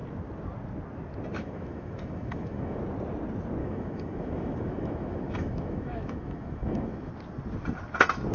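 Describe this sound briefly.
Outdoor ambience by open water: a low, uneven wind rumble on the microphone.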